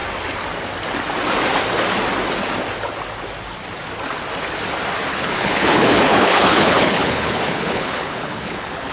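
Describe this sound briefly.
Ocean surf: waves breaking and washing in.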